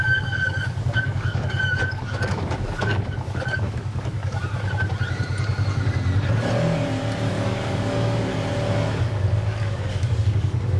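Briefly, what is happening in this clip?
Side-by-side UTV engines running and revving over rough trail, their pitch rising and falling with the throttle.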